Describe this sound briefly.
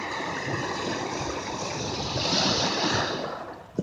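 Sea surf washing over a pebble beach.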